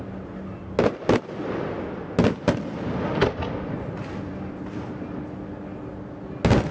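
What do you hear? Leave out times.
Fireworks going off, a string of sharp bangs and crackles over a steady background wash.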